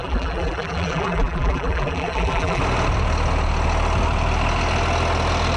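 Caterpillar C7 7.2-litre turbo diesel of a 2006 Blue Bird All American school bus idling with a steady, even low rumble. A single light knock about one and a half seconds in.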